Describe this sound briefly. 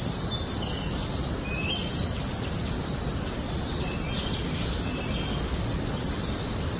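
Forest insect chorus.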